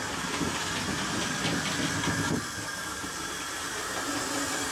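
Airfix 4F Fowler OO-gauge model locomotive running along the track under power: a steady whirring hiss that slowly grows louder, with a few light clicks about two seconds in as the wheels cross rail joints or pointwork. It runs through cleanly.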